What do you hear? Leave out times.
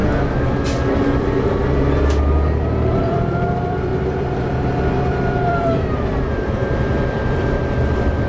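Cabin sound of a 2011 New Flyer D60LFR articulated diesel bus cruising at freeway speed: its Cummins ISL9 diesel and Allison B500R transmission running under a steady low road and tyre rumble.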